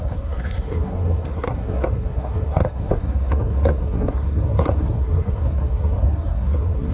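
Steady low rumble of a car driving, heard from inside the cabin, with a few scattered sharp clicks.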